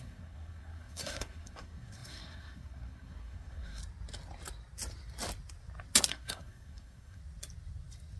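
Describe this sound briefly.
A folding knife stabbing and cutting into a plastic water bottle.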